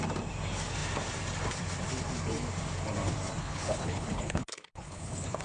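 Steady engine hum with indistinct voices talking over it; the sound drops out for a moment just before four and a half seconds in.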